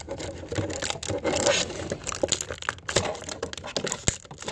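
Toy packaging crinkling and rustling as it is handled by hand: a dense, uneven run of crackles.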